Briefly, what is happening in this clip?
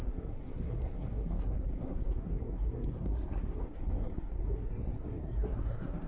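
Steady low rumble of a passenger train carriage running along the track, heard from inside the carriage.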